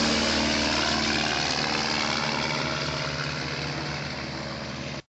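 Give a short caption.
Bücker biplane's piston engine and propeller during low passes overhead.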